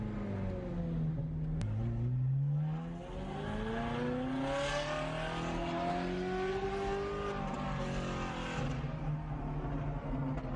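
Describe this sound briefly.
Ferrari F430's V8 with a straight-piped exhaust, heard from inside the cabin while the car accelerates hard.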